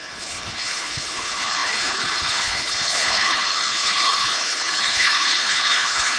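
Roar of a jet aircraft overhead, building over the first few seconds and then holding steady.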